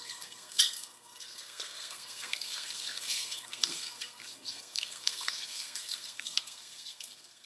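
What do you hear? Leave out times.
A metal spoon stirs and scrapes through thick binignit porridge in a ceramic bowl, with scattered clinks of the spoon against the bowl as she eats.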